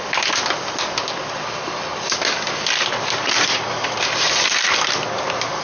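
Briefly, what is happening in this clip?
Paper transfer tape crinkling and crackling as it is slowly peeled back off a wet-applied vinyl decal.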